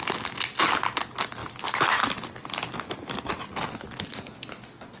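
Foil wrapper of a Pokémon card booster pack crinkling as it is torn open, in loud bursts over the first two seconds or so, then fainter rustling as the cards are handled.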